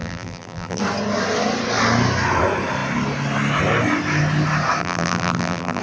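Semi truck's diesel engine revving hard as it spins donuts, its pitch rising and falling, over a steady rush of tyre noise from the spinning wheels.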